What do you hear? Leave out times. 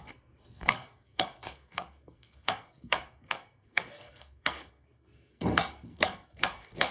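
Knife cutting crisp raw vegetables, cabbage and cauliflower, on a wooden cutting board.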